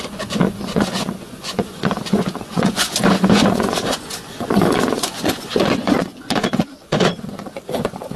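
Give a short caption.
Irregular clunks, clicks and rattles of a small riding trolley's steel chassis, footrests and wooden box being handled and shifted about on a bench.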